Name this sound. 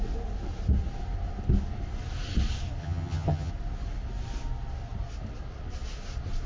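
footsteps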